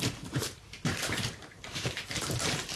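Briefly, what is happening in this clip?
Hands picking and scratching at parcel tape and plastic wrap on a taped-up cardboard box, trying to get it open: irregular scrapes, taps and crinkles of tape and cardboard.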